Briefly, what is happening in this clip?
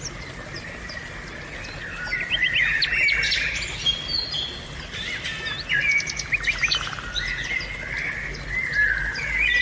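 Several birds singing and chirping at once in the open, with overlapping short chirps and quick trills.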